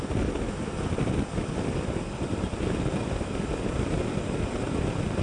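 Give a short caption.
Honda Africa Twin CRF1000L motorcycle being ridden: its parallel-twin engine running at a steady pace under a dense, low rumble of riding noise.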